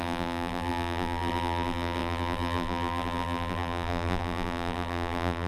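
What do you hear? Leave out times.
BMW R80 G/S air-cooled flat-twin (boxer) engine running on the move, heard from the rider's seat, its note rising and falling several times as the rider accelerates and changes gear.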